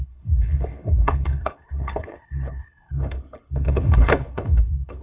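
Socket ratchet clicking in short, irregular strokes, with knocks and handling thumps, as a scooter's oil drain plug bolt is snugged down. A faint held tone sounds for about a second and a half in the middle and dips slightly at its end.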